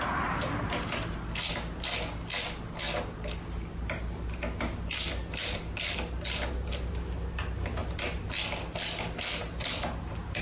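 Hand ratchet wrench clicking in quick runs of back-and-forth strokes as it turns a bolt on an engine, with a couple of short pauses between runs.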